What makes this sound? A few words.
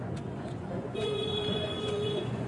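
car horn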